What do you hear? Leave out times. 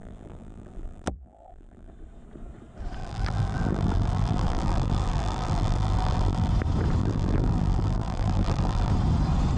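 Wind buffeting the microphone of a helmet camera with the running and trail noise of a Sur Ron X electric dirt bike riding dirt singletrack.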